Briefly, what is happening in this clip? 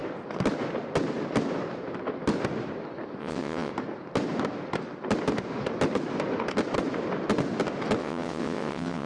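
Professional display fireworks: aerial shells and single-shot tubes bursting in rapid succession, a dense string of sharp reports over continuous crackle.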